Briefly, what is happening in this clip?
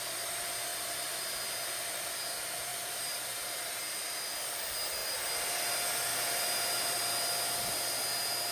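Mondial Turbo Cycle 1100 W upright vacuum cleaner running steadily.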